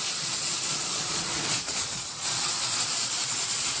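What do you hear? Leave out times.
Drill spinning a dryer-vent cleaning brush on flexible rods inside an aluminium foil dryer hose, the brush scrubbing lint from the hose walls.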